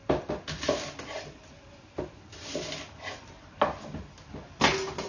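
Kitchen knife cutting apples and pears on a wooden cutting board: about half a dozen sharp, irregular knocks as the blade goes through the fruit and hits the board, with scraping of the blade between them.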